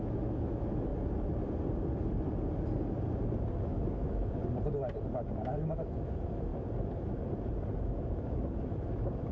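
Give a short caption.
Steady road and engine noise inside the cabin of a moving van.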